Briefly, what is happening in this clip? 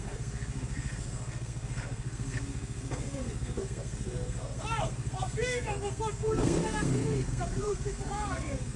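Trial motorcycle engine idling steadily.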